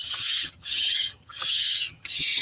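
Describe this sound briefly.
Barn owlets begging for food.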